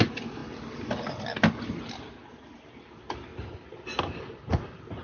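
Several sharp knocks and clicks over a low, steady background rumble, from a handheld phone being moved about and bumping against things.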